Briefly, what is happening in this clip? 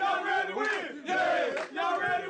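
A group of men shouting and chanting together in a tight huddle, a team hyping itself up.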